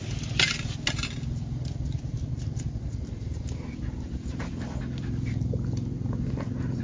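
A dog taking a pork bone from a steel bowl and gnawing it: two sharp clinks of bone on the metal bowl about a second in, then smaller clicks of teeth on the bone, over a steady low hum.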